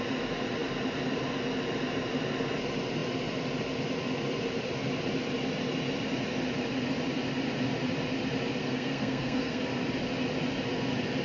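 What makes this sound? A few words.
hum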